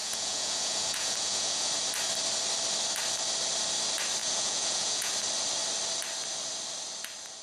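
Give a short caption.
Welding arc hissing steadily.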